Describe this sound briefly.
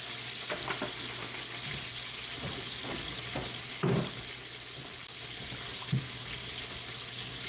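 Cornmeal-battered catfish fillets frying in hot oil in a skillet, left undisturbed to build a crispy crust: a steady sizzle with occasional sharp pops of spattering oil.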